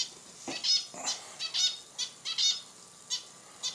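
Pet bird in its cage chirping: about ten short, sharp, high calls in quick, irregular succession.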